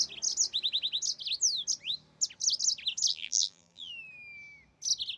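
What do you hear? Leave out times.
Yellow-fronted canary singing.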